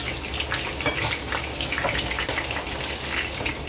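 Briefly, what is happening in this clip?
Pork drumsticks deep-frying in hot oil in a wok.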